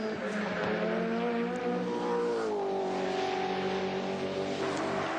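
Holden VL Commodore Group A V8 race car running along the track. The engine note dips in pitch at the start, then climbs about two and a half seconds in and holds. It is held at lowered revs to save fuel.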